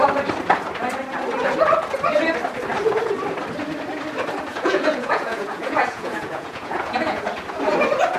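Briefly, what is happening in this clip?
Young children's voices mixed with the quick patter of small feet running on a wooden floor, the sound echoing in a large hall.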